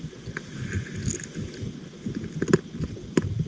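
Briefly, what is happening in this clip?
Underwater sound through a GoPro's waterproof housing: a low, uneven rumble of moving water with a handful of sharp clicks.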